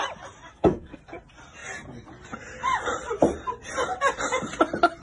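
People laughing, with quick, closely spaced bursts of laughter near the end.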